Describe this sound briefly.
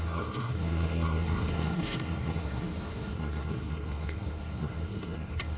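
Scattered metal clinks and taps of a steel socket wrench and bolts against a scooter's CVT cover as the bolts are refitted, over a steady low rumble.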